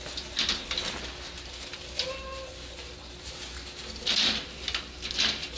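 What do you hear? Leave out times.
Dachshund-basset mix puppies playing on puppy training pads: scattered rustling and scratching of paws and bodies on the pads.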